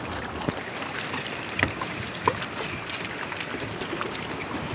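Steady low wash of water and wind around an outrigger fishing boat at sea, with a few faint knocks scattered through.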